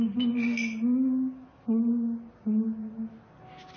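A man humming a tune in short, held notes, stopping about three and a half seconds in. A brief hiss sounds about half a second in.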